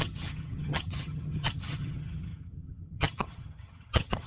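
Suppressed semi-automatic fire from a CZ Bren 2 rifle in 5.56 with a Rugged 5.56 suppressor. There are seven shots at uneven spacing, the last four in two quick pairs, each trailing off in an echo over a steady low rumble.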